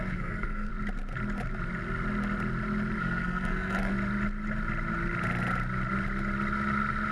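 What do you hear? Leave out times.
Vintage Vespa scooter's two-stroke engine running under load off-road, its pitch climbing and dropping back several times as the rider accelerates and eases off or shifts.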